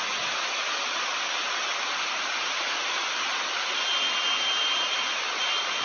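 Steady rushing hiss of a muddy flash-flood torrent surging past, with a brief low thump near the end.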